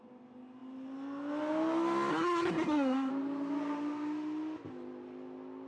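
Lamborghini Huracán EVO's 5.2-litre naturally aspirated V10 accelerating hard, its pitch climbing to a loud peak a little under two and a half seconds in. There is a brief crackle and the note drops with an upshift. It climbs again, drops with a second shift around four and a half seconds in, and runs on quieter.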